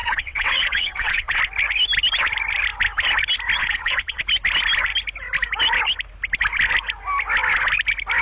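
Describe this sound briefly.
Common quail calling in a dense, rapid, continuous chatter of calls.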